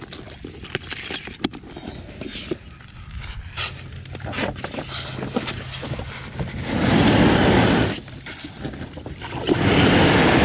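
Plastic sit-on-top kayak being pushed off the beach: a few light knocks and clicks of gear, then two long scraping slides of the hull over sand and gravel, about six and a half and nine and a half seconds in.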